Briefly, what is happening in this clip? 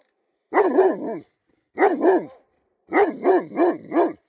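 German Shepherd barking at another dog passing by, in quick bursts of two to five barks with short pauses between.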